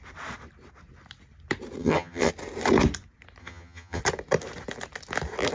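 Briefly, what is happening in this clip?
A cardboard shipping box being torn open by hand, with tape and flaps ripping and rustling in irregular bursts.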